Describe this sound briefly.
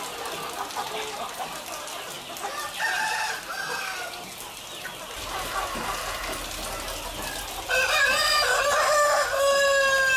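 A large flock of chickens clucking, with roosters crowing several times.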